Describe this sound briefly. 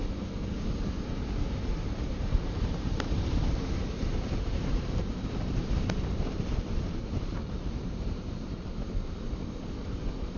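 Wind rumbling on the microphone over the steady running of a Honda ADV150 scooter's single-cylinder engine and its tyres on the road, cruising at city speed. A few faint ticks stand out now and then.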